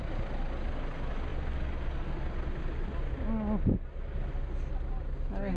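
Steady rumble of an off-road vehicle's engine running, mixed with wind noise on the microphone.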